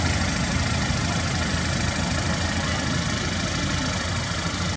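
Steady low rumble of an idling engine, with no monkey calls heard, cutting off to dead silence near the end.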